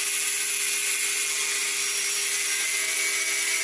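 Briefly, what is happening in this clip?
A Dremel rotary tool whines at high speed while its stone grinds into the spinning end of a hardened-steel air chisel bit.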